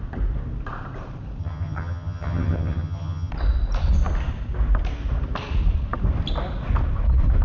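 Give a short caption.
Table tennis hall between points: voices calling out.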